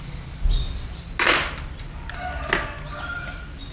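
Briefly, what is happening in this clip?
Bench handling sounds while a small taped ferrite transformer is worked by hand with side cutters and a roll of insulating tape.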